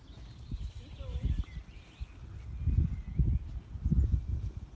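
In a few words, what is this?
horse hooves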